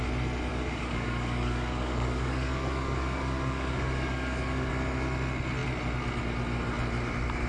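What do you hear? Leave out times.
ATV engine running steadily, heard from on board the moving quad along a dirt trail.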